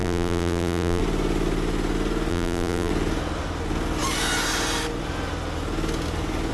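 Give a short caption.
Small petrol engine of a stand-on mini loader running steadily on held throttle while the machine drives with a full bucket of sand.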